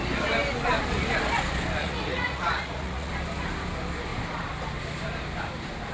Sanzhong District, New Taipei City, Taiwan - SoundWalk, Traditional markets